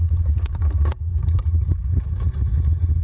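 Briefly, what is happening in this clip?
Wind buffeting and trail rumble on a bike-mounted action camera as a mountain bike descends a dirt singletrack: a loud, steady low roar, with scattered clicks and rattles from the bike over bumps.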